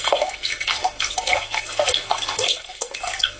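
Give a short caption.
Sherry glugging from a bottle into a glass measuring jug, splashing in short, uneven pulses.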